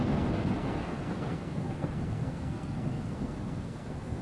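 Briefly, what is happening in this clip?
Thunder over steady rain.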